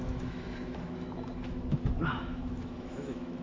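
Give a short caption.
Boat outboard motor idling steadily.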